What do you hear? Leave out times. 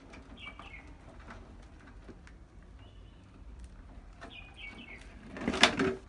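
Mice scrabbling about inside a wire-mesh cage trap, with faint short squeaks and a few sharp knocks against the wire and glass jar.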